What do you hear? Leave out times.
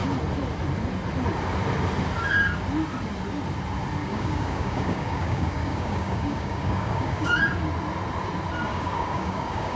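Interior ride noise of a Class 323 electric multiple unit under way.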